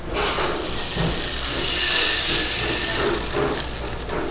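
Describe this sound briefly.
Crepe batter sizzling in a hot frying pan as it is ladled in and swirled.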